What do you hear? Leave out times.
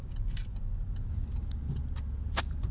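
Car road noise heard from inside the cabin while driving: a steady low rumble of engine and tyres.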